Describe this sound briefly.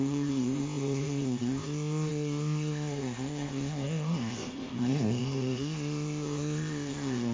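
Two-stroke dirt bike engine being ridden, its pitch rising and falling constantly as the throttle is opened and closed, with a steady hiss over it.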